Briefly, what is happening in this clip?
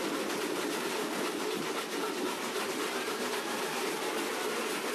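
Many homemade shaker instruments, made from plastic jugs, chip canisters and coffee cans, shaken together at once.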